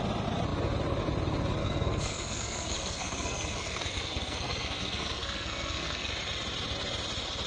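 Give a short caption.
Engine-driven homemade circular sawmill running steadily, its sound shifting abruptly a few times.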